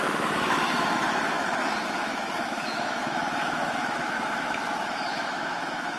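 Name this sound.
ambient noise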